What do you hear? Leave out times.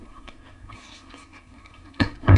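Wooden chopsticks clicking against ceramic bowls and plates while eating.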